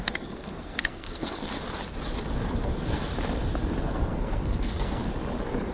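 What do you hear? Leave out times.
Wind buffeting a GoPro's microphone over the rumble of a Calibre Triple B full-suspension mountain bike's tyres rolling along a muddy dirt singletrack, with scattered clicks and rattles from the bike.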